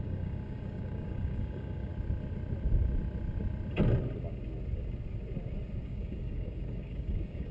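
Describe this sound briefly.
A sailboat's inboard engine running at low speed while motoring slowly, mixed with a wind-like rumble.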